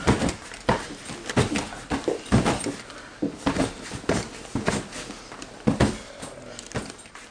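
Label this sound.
beating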